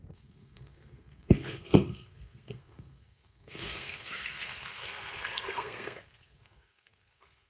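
A stream of water pouring into a large iron wok for about two and a half seconds, starting about three and a half seconds in and stopping suddenly. Before it, two sharp knocks about one and a half seconds in, and at the start the faint crackle of the wood fire under the wok.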